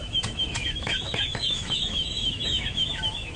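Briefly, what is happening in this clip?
A knife chopping leafy greens on a chopping block in quick repeated strokes.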